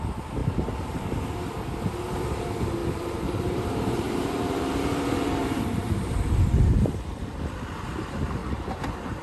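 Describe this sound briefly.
Heavy diesel Tata tipper trucks labouring through deep mud, their engines running under load and the note swelling as a truck comes close.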